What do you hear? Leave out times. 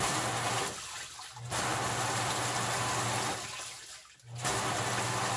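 Submersible 1/4 HP utility pump running with a steady hum, forcing water through the pen-tube nozzles of a homemade PVC bottle-washer manifold so that it sprays against the inside of a plastic tote.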